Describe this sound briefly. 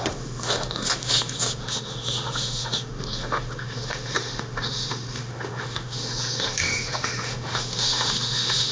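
Close-miked chewing and biting of a mouthful of food, with many small crunches and wet mouth clicks, over a steady low hum.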